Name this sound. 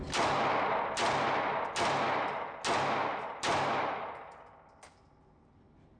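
pistol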